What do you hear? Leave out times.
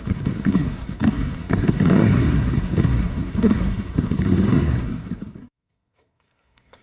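Motorcycle engine revving, its pitch rising and falling several times.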